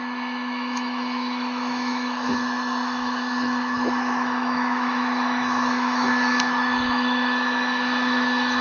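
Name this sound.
heat gun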